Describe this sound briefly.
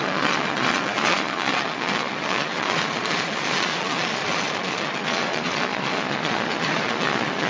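Loaded steel-carrying freight wagons rolling past, their wheels clicking steadily over the rail joints.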